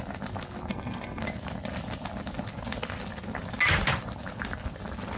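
Chili sauce simmering in a cast iron pan over charcoal, a faint steady bubbling and crackle. About three and a half seconds in there is one sharp knock.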